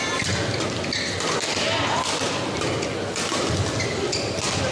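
Badminton rally: the shuttlecock struck back and forth with rackets, sharp hits roughly every half second to a second, over a murmur of voices in the hall.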